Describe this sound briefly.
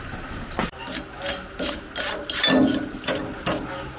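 A flat-bladed screwdriver scraping caked dirt and rust off the ribbed steel rotor drum of an old rice mill, metal rubbing on metal.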